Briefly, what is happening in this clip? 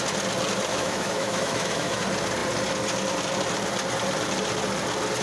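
Tractor-mounted reaper cutting standing wheat: the tractor's diesel engine runs steadily under the fast, even chatter of the reaper's reciprocating cutter bar.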